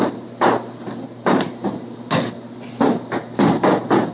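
Metal bench scraper chopping cold shortening into flour and striking a stainless steel worktable: a run of sharp knocks, irregular at first and coming faster in the second half. This is the stage of cutting the fat into the flour for flaky pie dough.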